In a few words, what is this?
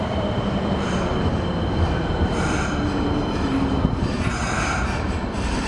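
subway train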